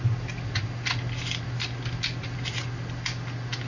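Irregular small clicks and taps of handling, about a dozen in all, over a steady low hum.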